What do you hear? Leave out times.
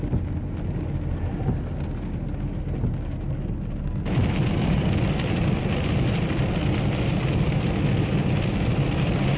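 Inside a car driving in rain.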